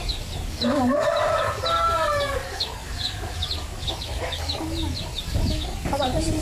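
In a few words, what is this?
rooster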